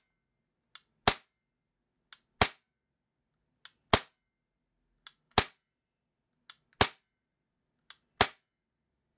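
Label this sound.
airsoft pistol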